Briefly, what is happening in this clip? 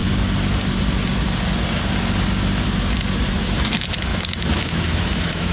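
A car's engine and road noise heard from inside the cabin while driving in traffic: a steady low hum over tyre noise.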